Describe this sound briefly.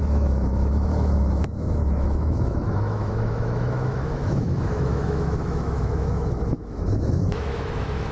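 Engines of sports cars pulling away one after another at low speed, among them a Ferrari California and a Roush Ford Mustang.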